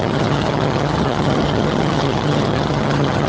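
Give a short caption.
Vehicle travelling steadily at road speed: an even, unbroken rush of engine and tyre noise with a low hum beneath it.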